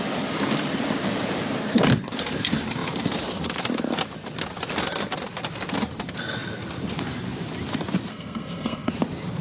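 Phone handling and rustling inside a car cabin, with one sharp, loud thump about two seconds in and a few lighter clicks later.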